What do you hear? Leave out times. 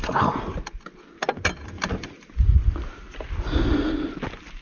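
Mountain bike descending a rough dirt trail: irregular clattering and knocking from the bike going over bumps and loose ground, with low buffeting thumps of wind on the camera microphone.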